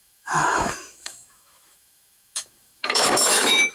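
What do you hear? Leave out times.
A metal rail and straightedge being handled on a plywood sled base.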